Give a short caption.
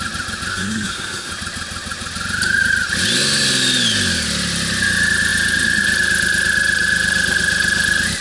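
Motorcycle engine running on the move, with a steady high whine over it.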